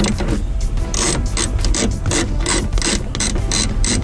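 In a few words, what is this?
ratchet wrench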